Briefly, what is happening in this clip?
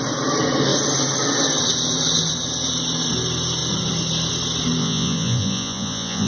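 Freight train's covered hopper cars rolling past close by: a loud steady rumble of steel wheels on the rails, with some wheel squeal.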